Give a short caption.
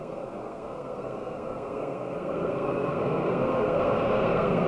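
Jet aircraft engines running as the plane passes.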